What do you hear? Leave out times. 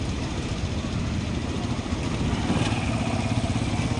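Street traffic.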